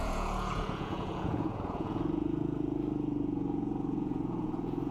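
Motorcycle engine running at a steady road speed, heard from a camera mounted on the bike. The exhaust note settles and holds even from about two seconds in.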